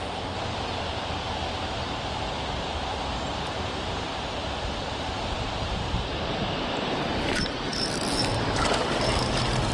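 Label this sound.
waterfall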